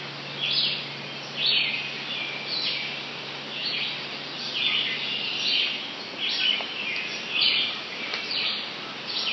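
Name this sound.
bird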